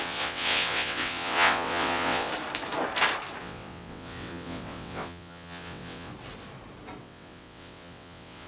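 A paper protective sheet rustling and crinkling as it is lifted off a table saw's cast iron top. About three seconds in, it gives way to the quieter sound of a cloth rag rubbing over the oily cast iron as it is wiped down.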